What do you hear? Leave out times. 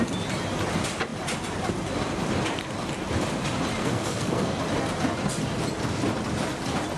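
Steady machinery din from a motor stator production line, a constant rattling clatter with scattered small clicks and knocks.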